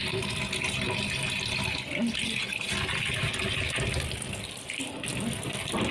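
Kitchen tap running, its water stream splashing into a stainless steel sink, with a few small knocks.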